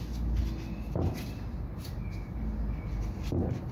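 Two brief knocks as a wooden window sash is handled and tilted, over a low steady hum.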